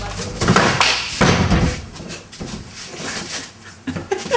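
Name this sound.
coconut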